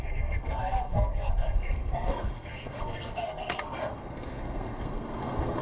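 Wind rumbling on the microphone, with distant voices over it and a sharp click a little after halfway.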